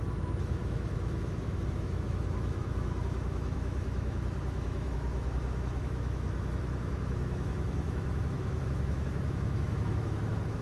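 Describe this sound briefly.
Heavy truck's engine and road noise: a steady, loud low rumble with no change in pitch.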